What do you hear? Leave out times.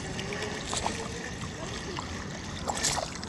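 Steady outdoor noise with a low rumble, and a few light clicks and knocks as a hand works a spinning reel's handle.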